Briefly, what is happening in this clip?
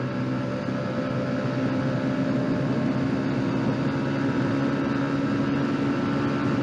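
Motorcycle engine running while riding at road speed, with the rush of wind and road noise.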